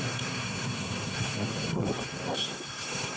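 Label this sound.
hammer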